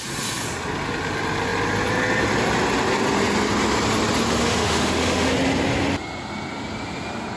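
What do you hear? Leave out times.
Front-load garbage truck working a street: its diesel engine runs and revs up and down, with air brakes hissing and trash cans and refuse banging into the bin on its forks as cans are emptied by hand.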